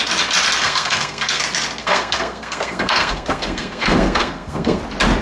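Rustling and handling noises with a scratchy hiss, broken by several dull knocks in the second half.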